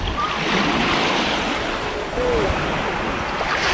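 Small waves washing in over shallow water at a sandy shore, a steady rush of surf that swells about half a second in and again near the end.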